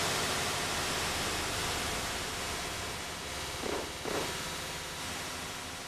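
Loud static-like hiss that opens with a low, falling boom and slowly fades, with two brief swells about three and a half and four seconds in.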